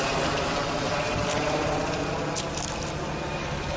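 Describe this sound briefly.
Black Hawk helicopter running with a steady rotor and turbine drone.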